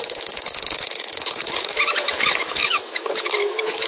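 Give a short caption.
Hammer tapping and chipping concrete blocks: a rapid string of sharp clicks and knocks.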